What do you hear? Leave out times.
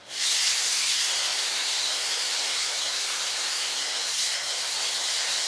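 Compressed-air spray gun with a top-mounted paint cup spraying primer.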